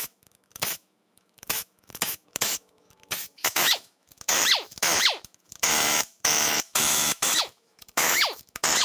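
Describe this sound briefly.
Power tools backing out the Torx bolts of an engine bedplate in repeated bursts.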